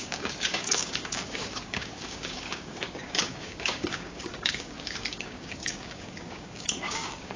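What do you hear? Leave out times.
People chewing and biting into fried dried fish, with many irregular crunchy clicks.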